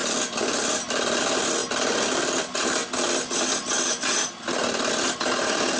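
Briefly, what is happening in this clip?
Hand-held turning chisel cutting into a large wooden log spinning on a lathe: a loud, continuous scraping of wood as chips are peeled off.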